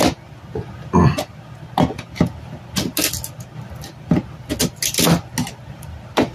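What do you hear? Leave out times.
Screwdriver prying at a flat-panel TV's metal chassis.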